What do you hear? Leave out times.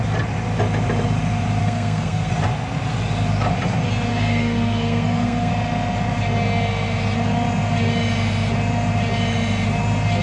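JCB tracked excavator's diesel engine running steadily under working load as it digs wet, sticky mud.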